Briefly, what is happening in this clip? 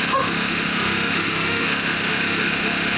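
A small motor running steadily at one speed, loud and even throughout.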